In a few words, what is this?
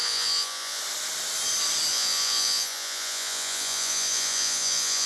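angle grinder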